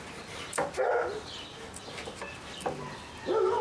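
A dog barking: one short, loud bark about a second in and a longer, drawn-out one near the end.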